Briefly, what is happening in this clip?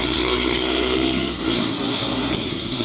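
Honda CRF450 supermoto's single-cylinder four-stroke engine heard from on the bike.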